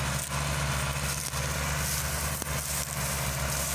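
Diesel engines of two Al-Ghazi (Fiat) tractors running steadily under heavy load, a low, even throbbing drone, as they haul a fully loaded sugarcane trolley in tandem and the lead tractor belches black smoke.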